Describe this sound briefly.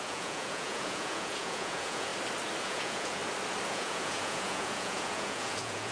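Heavy rain falling steadily, a dense hiss with occasional sharper drop hits.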